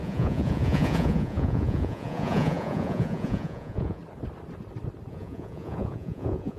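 Indian Railways passenger train running, heard from inside the coach by an open window: wheel-and-track rumble with wind rushing in, surging twice. It eases off about four seconds in as the train slows for a halt, and a couple of short knocks come near the end.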